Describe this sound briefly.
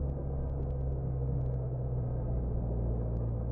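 Honda CBR650F's inline-four engine running under way at moderate speed, its low note shifting in pitch a few times, with wind and road noise over it.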